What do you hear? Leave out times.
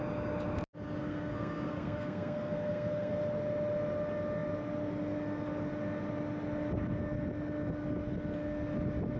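Four Lycoming ALF 502 turbofan engines of a British Aerospace 146-200 running at taxi power: a steady rush with a held humming whine.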